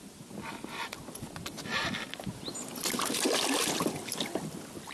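A hooked pike thrashing and splashing at the water surface as it is lifted on the line beside the boat, with a loud splash about three seconds in that lasts about a second.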